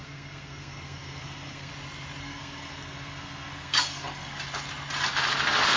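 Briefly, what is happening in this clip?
Flatbed tow truck's engine idling, a steady low hum.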